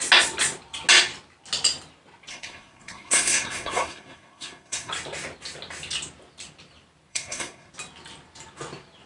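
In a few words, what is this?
eating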